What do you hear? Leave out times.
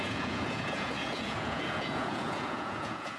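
DR1A diesel multiple unit approaching, passing close by and moving away: its diesel engine running and its wheels clattering over the rail joints.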